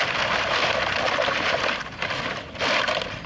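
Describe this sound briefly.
Dry palm fronds rustling and crackling in irregular bursts as they are pressed and shifted by hand in shallow water.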